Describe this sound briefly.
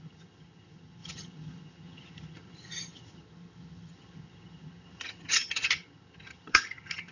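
Scattered light clicks and taps of small items being dropped into a glass dish of slime toppings.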